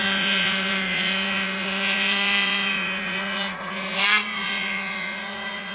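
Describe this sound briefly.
Distant 850 two-stroke snowmobile engine held at high revs while climbing a slope: a steady, unwavering engine pitch that slowly fades away.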